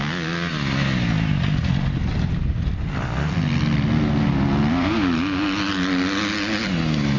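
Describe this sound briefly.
Motocross dirt bike engines revving, the pitch climbing and dropping again and again with throttle and gear changes as bikes ride past.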